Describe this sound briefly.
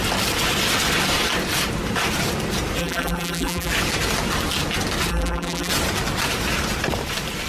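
Strips of crumpled brown paper rustling and crinkling under hands as they are handled and pressed into place, with irregular small crackles.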